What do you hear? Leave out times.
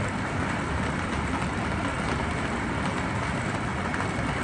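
Fairground ball-game machine running steadily while a stream of plastic balls spills and clatters onto its board.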